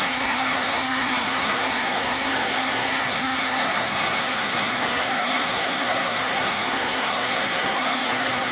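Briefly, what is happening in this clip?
Engine of heavy tree-service machinery running steadily, its pitch shifting slightly up and down a few times.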